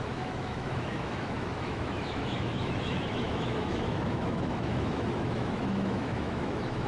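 Evening outdoor ambience: a steady hiss of background noise with a few faint bird chirps.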